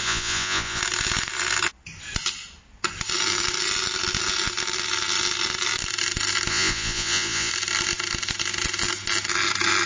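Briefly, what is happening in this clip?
MIG welding arc crackling and sizzling steadily as the planet gears of a BMW E36 small-case differential are welded together to lock the diff.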